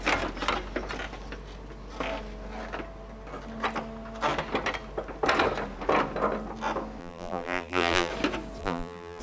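Liebherr 912 Litronic hydraulic excavator running steadily while its bucket digs into stony soil and drops a load of earth, with repeated clatters and scrapes of stones against the steel bucket.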